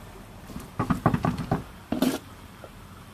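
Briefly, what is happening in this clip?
Irregular knocks, taps and scrapes of cookware: a spoon and an oil bottle against a nonstick frying pan as kimchi pancake batter is put in and spread.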